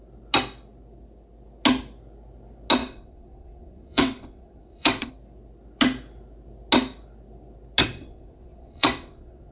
Sound effects > Objects / House appliances
MECHSwtch-Samsung Galaxy Smartphone, CU Breville Electric Juicer, Toggle Switch Nicholas Judy TDC
A Breville electric juicer toggle switch.
toggle, Phone-recording, foley, electric, juicer, switch